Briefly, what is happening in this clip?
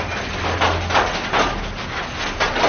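Thin plastic gloves crinkling and rustling in irregular bursts as the hands hold a hen and wipe her eyes and nostrils with a cloth.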